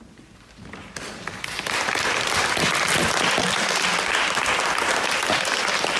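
Audience applause: after a brief near-silence it starts with scattered claps about a second in and quickly swells to steady, full clapping.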